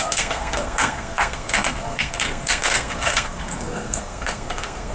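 Irregular light clicks and taps, a dozen or so scattered at uneven intervals, the sharpest about a second in.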